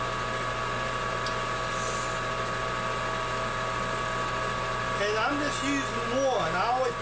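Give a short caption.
Metal lathe running at a steady speed for single-point threading, its spindle and gearing giving a constant whine of several fixed tones over a low hum.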